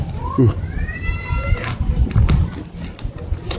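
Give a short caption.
Fern roots and fibrous palm-trunk matter being pulled and torn out by hand, in irregular bursts of ripping and rustling leaves.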